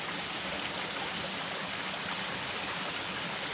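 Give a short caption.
Small rocky creek running over boulders in little cascades.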